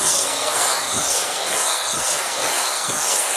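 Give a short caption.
Stick vacuum cleaner running steadily on a rug: a whooshing suction noise with a thin high whine.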